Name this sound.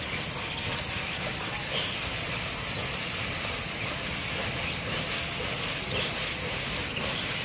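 insect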